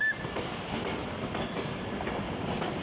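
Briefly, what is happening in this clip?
Passenger coaches rolling slowly past on jointed track, their wheels clicking and knocking irregularly over the rail joints.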